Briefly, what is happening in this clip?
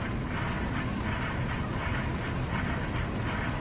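Steady flight-deck noise of an Embraer 175 on approach: a low rumble of airflow and engines.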